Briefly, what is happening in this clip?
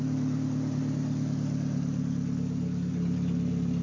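1990 Geo Prizm's 1.6-litre four-cylinder engine idling steadily.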